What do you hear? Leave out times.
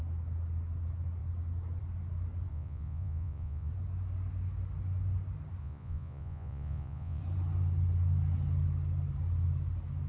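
Steady low outdoor rumble throughout.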